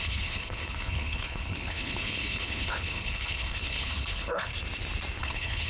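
A small fire crackling softly over a steady high-pitched drone, with one brief louder sound a little past four seconds in.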